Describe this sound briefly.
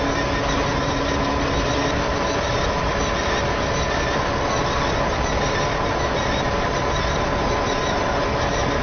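Pioneer 3-AT four-wheeled robot's geared drive motors running as it drives, a steady mechanical whine with a constant high tone over a noisy hum.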